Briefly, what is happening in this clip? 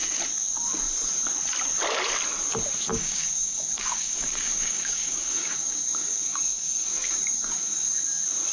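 Steady high-pitched insect chorus, crickets or cicadas.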